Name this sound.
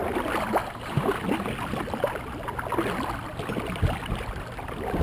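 kayak paddle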